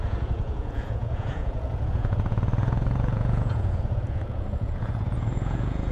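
A small 150cc motorcycle engine running on the move, with a rapid, even firing rattle that gets a little louder in the middle.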